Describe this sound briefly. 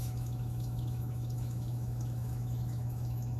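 A steady low hum with a faint, thin higher tone above it: room tone, broken only by a few faint ticks.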